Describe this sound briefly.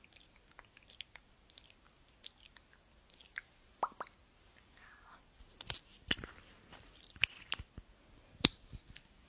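Close-miked soft, sticky clicks and crackles from a red liquid lipstick's applicator wand being worked in and out of its tube. The clicks are scattered and irregular.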